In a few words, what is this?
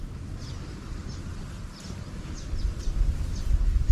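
bird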